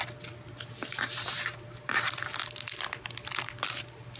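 Clear plastic packaging and paper crinkling and rustling as they are handled, in short irregular crackles that grow busier about two seconds in.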